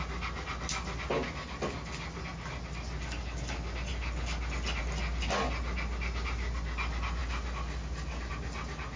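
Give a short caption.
Golden retriever panting steadily over a constant low hum.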